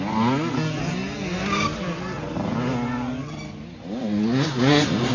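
Youth dirt bike engines revving hard past on a dirt trail, the pitch climbing and dropping again and again. The first bike fades away to its quietest about four seconds in, then another comes up loud near the end.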